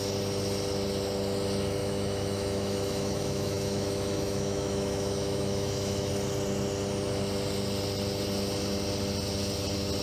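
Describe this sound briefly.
Truck engine and hydraulic pump running steadily while a Palfinger PK32080 articulating crane is worked and its boom unfolds. A constant, even machine hum made of several steady tones, with no break.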